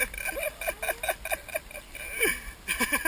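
Excited human laughter, a long run of short giggles rising and falling in pitch, over a steady low rumble.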